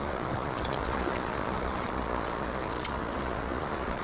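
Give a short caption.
Small waves washing and breaking around shallow rocks, with wind on the microphone.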